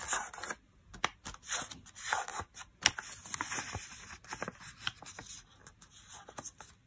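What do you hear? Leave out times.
Thin origami paper rustling and crinkling in the hands as it is folded and creased, in short irregular bursts with small crisp clicks.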